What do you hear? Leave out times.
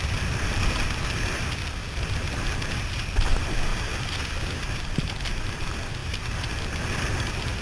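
Windsurf board running over choppy water: a steady low rush of water and wind against the camera.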